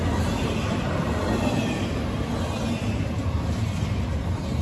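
Loaded well cars of a CSX double-stack container train rolling past close by: a loud, steady noise of steel wheels running on the rails.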